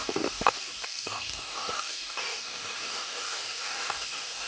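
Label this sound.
fountain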